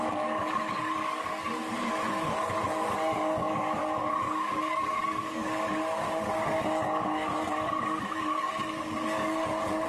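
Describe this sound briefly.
BMW E30 325i 'Gusheshe' straight-six held near the limiter while the car spins, rear tyres squealing and skidding.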